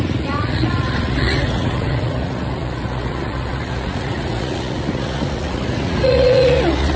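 Road traffic passing close by, heard with a heavy low rumble of wind on a phone microphone while cycling. About two-thirds of the way through, a short held tone sounds and drops in pitch at its end.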